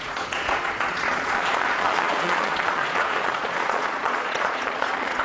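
Audience applause: many people clapping at once, dense and steady.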